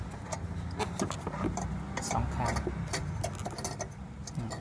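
Scattered light clicks and scrapes as fingers work the wire spring retaining clip and the headlight bulb in a Mitsubishi Attrage's headlamp housing, releasing the bulb, over a steady low rumble.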